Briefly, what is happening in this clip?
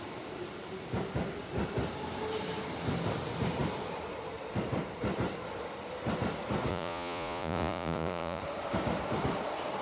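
Tokyo Metro 07 series electric train pulling out.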